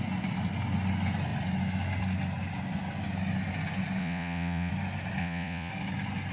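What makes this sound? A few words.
combine harvester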